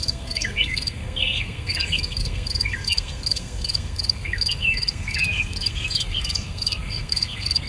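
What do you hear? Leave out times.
Outdoor field ambience.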